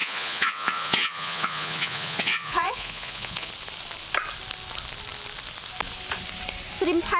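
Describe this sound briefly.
Freshly pounded curry paste sizzling in hot oil in a large metal wok. A steel spoon scrapes and clicks against the pan as the paste is stirred.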